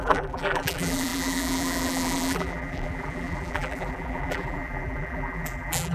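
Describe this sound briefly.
A few clicks and knocks.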